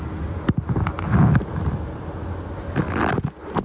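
Handling noise on a shooting-range bench: a few knocks and scraping clunks as gear and the camera are moved, over a steady low hum.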